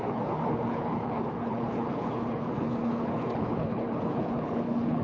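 Steady rumbling noise of a 700 series Shinkansen train pulling out of the station, with a low hum that comes and goes.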